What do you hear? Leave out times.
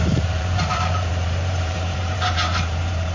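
John Deere 3350 tractor's diesel engine running steadily as it pulls a disc harrow through the soil.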